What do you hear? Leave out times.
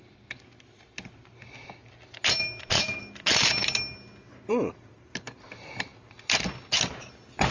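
Small metal parts and hand tools clinking and knocking against a work surface while a chainsaw engine is taken apart, sporadic separate clicks and clanks, a few with a short metallic ring.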